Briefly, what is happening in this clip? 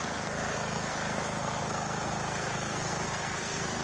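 Craftsman riding mower's engine running steadily under way, at an even speed and load. The engine runs with a cleaned carburetor and its fuel pump bypassed.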